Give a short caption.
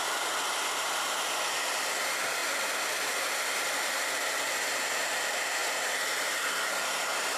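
Hand-held hair dryer running steadily, blow-drying hair: a constant rush of air with a faint steady whine.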